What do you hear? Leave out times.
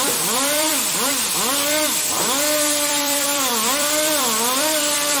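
Industrial log sawmill cutting through a log.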